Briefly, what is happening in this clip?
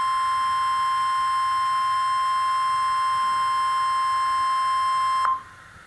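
NOAA Weather Radio's 1050 Hz warning alarm tone.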